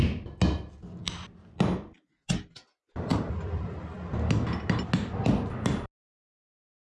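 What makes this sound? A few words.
hammer on anvil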